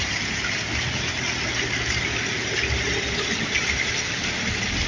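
Steady street ambience: a low traffic rumble and the splashing of a small fountain, with no distinct events.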